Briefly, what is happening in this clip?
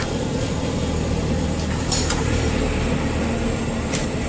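Steady low rumble of machinery or traffic.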